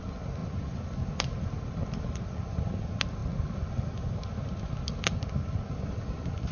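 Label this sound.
wood fire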